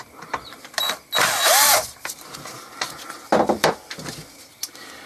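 Cordless drill-driver motor running in one short burst about one and a half seconds in, its pitch rising and falling as it spins up and stops, while it works a screw in the hedge trimmer's plastic housing. A few sharp clicks and knocks of handled parts follow.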